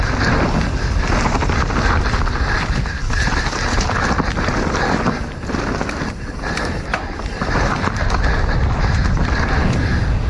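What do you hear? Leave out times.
Mountain bike riding down a rough enduro trail: tyres rolling over the dirt and the bike rattling, under heavy wind noise on the camera microphone.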